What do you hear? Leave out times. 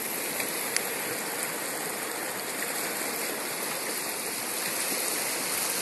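Muddy floodwater rushing down a swollen stream channel after heavy rain, a steady even rush.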